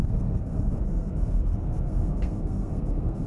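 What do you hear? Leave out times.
A vehicle driving on the road: a steady low engine and tyre rumble.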